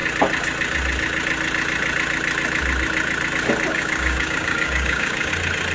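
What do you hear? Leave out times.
Band sawmill running steadily: the machine's drive and band blade hum without a break.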